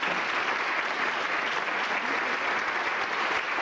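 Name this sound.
applause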